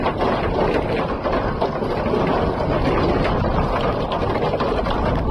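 Steady, loud wind buffeting the microphone, with the rumble of a onewheel board rolling along underneath.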